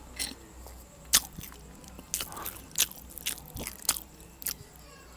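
A mouth chewing rice noodles, close-miked, with a dozen or so sharp wet clicks and smacks at irregular intervals.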